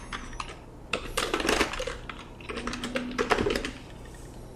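Computer keyboard keystrokes in short, irregular runs of typing, faint, stopping about four seconds in.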